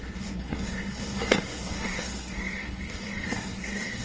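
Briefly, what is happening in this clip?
Insects chirping in repeated short pulsed trills, over a low steady hum, with a few sharp clicks.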